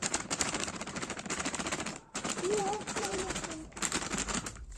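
Plastic packets of water balloons and a plastic bag crinkling and crackling rapidly as they are handled, stopping briefly a little over one and a half seconds in.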